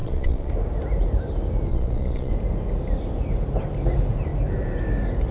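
Outdoor ambience: a steady low rumble of wind on the microphone with faint bird chirps, and near the end a drawn-out call that bends in pitch.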